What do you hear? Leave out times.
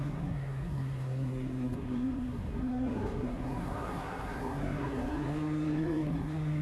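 BMW E46 M3's S54 inline-six running hard on a race track, heard from inside the cabin.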